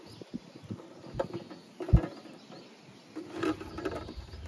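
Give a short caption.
Welding cables and an electrode holder being handled and their plug connectors pushed and twisted into the front sockets of an EENOUR MIG120L inverter welder, giving scattered clicks and knocks.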